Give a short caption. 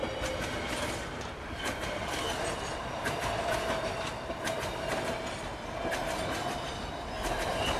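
Empty freight train's hopper and gondola wagons rolling past at close range, wheels clicking over rail joints in a steady rhythm, with an on-and-off high wheel squeal.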